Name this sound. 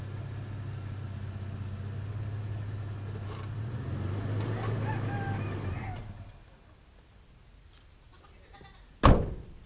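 SUV engine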